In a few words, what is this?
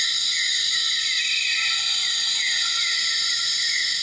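insects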